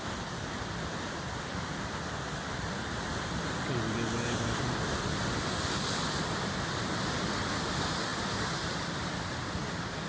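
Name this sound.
ocean surf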